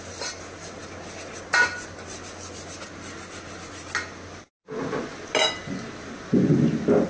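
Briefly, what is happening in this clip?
A pastry brush rubbing grease around the inside of an aluminium cake pan, with scattered light clinks and taps of brush against pan.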